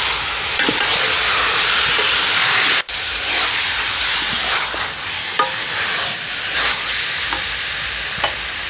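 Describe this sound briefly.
Beef chunks sizzling in hot oil and curry paste in a pot while being stirred with a wooden spoon, with a few sharp knocks.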